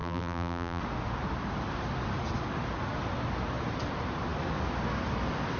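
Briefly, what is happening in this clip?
Steady road traffic noise from cars passing on a busy city road, with a few faint clicks.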